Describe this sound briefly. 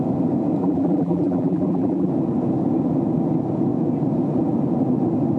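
Boeing 767 cabin noise in flight, heard from a window seat: the steady low drone and rush of the engines and airflow, unchanging throughout.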